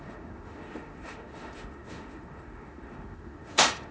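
A pair of dumbbells set down on the floor, making one sharp clunk near the end; before it, only faint room noise and a few light ticks.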